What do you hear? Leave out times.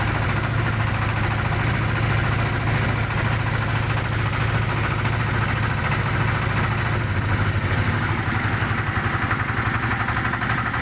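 Engine of a motorised wooden river boat running steadily while the boat is underway, a loud, even low drone.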